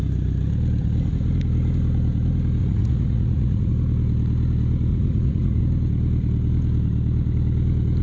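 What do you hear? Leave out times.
Motorcycle engines running steadily at low road speed.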